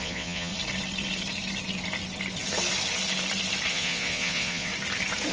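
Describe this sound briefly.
Fish heads sizzling in hot mustard oil in a non-stick kadai.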